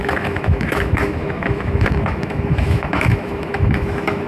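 Small plastic toy furniture, a miniature piano, clicking and tapping against a plastic playset floor as it is handled and set in place: irregular light clicks, several a second.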